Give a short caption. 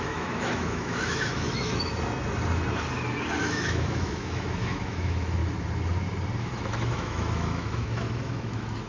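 Motorcycle engine idling with a steady low rumble, over general street traffic noise.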